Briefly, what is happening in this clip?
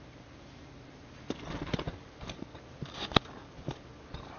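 Small screws and a plastic TV back cover being handled and screwed down with a hand screwdriver.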